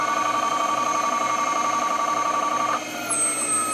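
Old hard drive on an Amiga 500's Dataflyer 500 controller running with a steady high whine that cuts off about three seconds in, leaving a faint, slightly falling tone. The noise is taken as a bad sign of the drive's condition.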